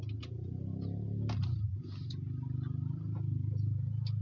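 A steady low motor drone with a fast flutter, like an engine running close by, with scattered small clicks and mouth sounds from someone eating.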